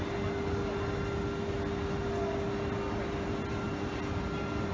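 Automatic tool-change CNC wood router running: a steady mechanical noise with one steady whine, no breaks or changes.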